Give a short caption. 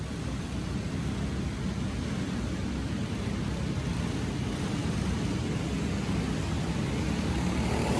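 Go-kart engines racing around an indoor dirt track, a steady drone that echoes in the arena hall.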